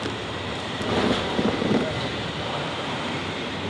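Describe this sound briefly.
Children and adults talking and calling indistinctly while playing in snow, with wind noise on the microphone.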